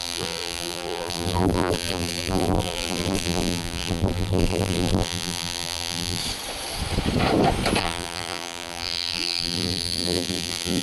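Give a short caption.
Voices talking in the distance in irregular bursts, with stretches of high hiss and a short rising high whine from electric radio-controlled touring cars running on the track.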